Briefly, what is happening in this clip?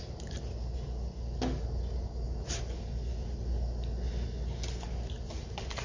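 Plastic coffee-creamer bottles handled, with scattered clicks, knocks and rustles over a steady low hum.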